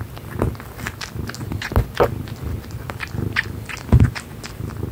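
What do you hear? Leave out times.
Cat suckling on a fleece blanket the way a kitten nurses.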